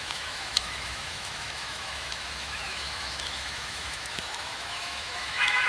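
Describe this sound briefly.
Light rain hissing steadily, with a few sharp ticks of drops.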